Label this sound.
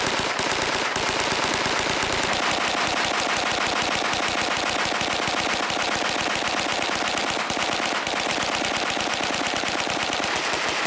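Gatling gun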